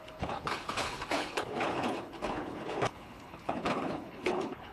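Knocks and clatter of street-stall gear being handled and set down, a plastic crate and a heavy black griddle pan, with a few sharp knocks spread through.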